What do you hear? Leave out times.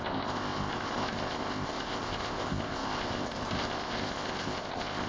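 Heavy rain falling steadily on a storm-chase vehicle's roof and windshield.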